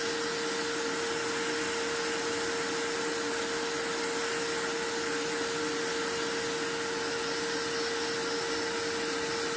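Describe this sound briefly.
A small electric blower or fan motor running steadily, a constant whir with an even hum.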